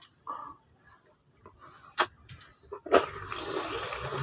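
Mouth sounds from eating a raw tomato: a few soft wet clicks, then from about three seconds in a steady hiss of air through pursed lips.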